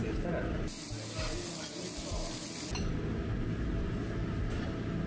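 Pork belly sizzling on a hot tabletop grill plate: a bright hiss that starts suddenly about a second in and cuts off about two seconds later. A steady low room rumble runs before and after it.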